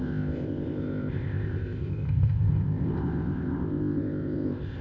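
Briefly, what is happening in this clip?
Honda CRF110F pit bike's small air-cooled four-stroke single being ridden hard. The engine note climbs and drops again and again as the throttle is worked on and off.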